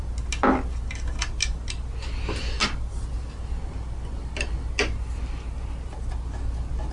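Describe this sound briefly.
Scattered small metallic clicks and taps of a screwdriver working the screws of a sewing machine's motor cover.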